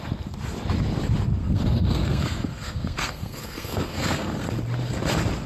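Footsteps on snow-covered lake ice, an uneven series of steps.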